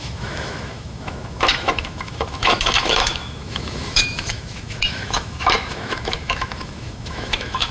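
Metal clinks and light rattles from BMW N26 VANOS cam phaser gears and timing chain as they are worked off the camshafts by hand. The clicks are irregular and start about a second in, a few of them with a short metallic ring.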